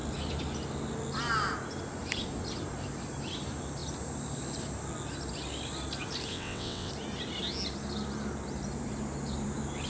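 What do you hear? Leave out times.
Red-rumped swallows calling.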